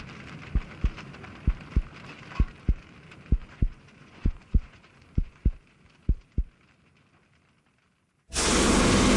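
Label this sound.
quenching blade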